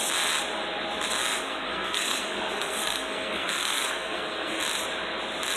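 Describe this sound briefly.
Electric arc welding on sheet steel.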